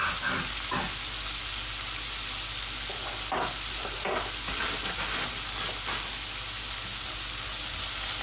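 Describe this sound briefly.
Sliced carrots and red onion sizzling in hot oil in a non-stick wok, with a wooden spatula knocking against the pan a few times as they are stirred.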